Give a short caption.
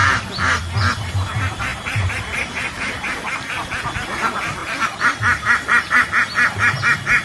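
Domestic ducks quacking.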